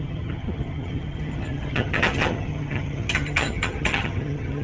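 A vehicle engine running steadily at low revs while a lowered truck is loaded onto a flatbed tow truck's steel deck. A few sharp metallic clanks and knocks come about one and a half seconds in and again a second or so later.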